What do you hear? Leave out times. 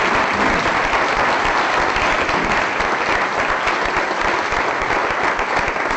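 An audience applauding: dense clapping that starts at once.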